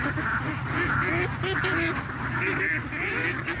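A large flock of domestic ducks, around a thousand birds, calling continuously with many short, overlapping quacks.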